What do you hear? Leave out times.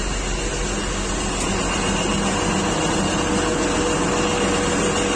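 Steady blowing of a Don Roque 150 combine harvester's cab air conditioning, with the combine's engine running underneath at slightly raised revs.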